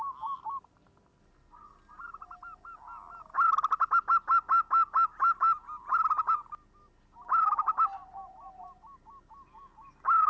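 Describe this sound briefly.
Zebra dove (perkutut) singing.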